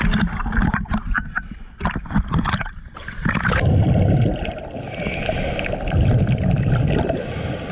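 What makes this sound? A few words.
bubbles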